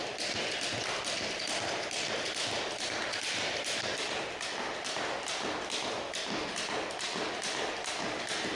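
A skipping rope ticking against a wooden parquet floor at a steady rhythm of about three strikes a second, with light landings of feet.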